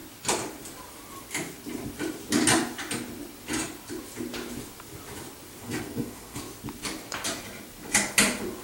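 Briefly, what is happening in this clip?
Irregular small clicks, taps and knocks from a temporary light fixture being handled and unscrewed from a wall electrical box, with a few louder knocks among them.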